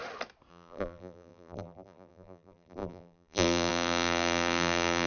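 A few light clicks and knocks as the socket is fitted, then about three and a half seconds in a cordless impact wrench starts hammering steadily, undoing the tight centre bolt of a lawn mower blade.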